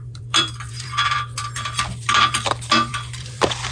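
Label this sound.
splicing needle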